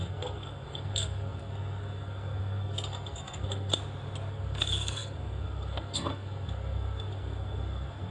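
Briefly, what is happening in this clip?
Steel transmission clutch plates clinking and scraping against each other and the metal case as they are handled and set into place, in scattered irregular clicks. A steady low hum runs underneath.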